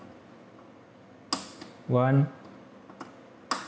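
Small DIP switches on a circuit board flicked on with a thin stick: a sharp click about one and a half seconds in and another near the end, with a fainter tick between.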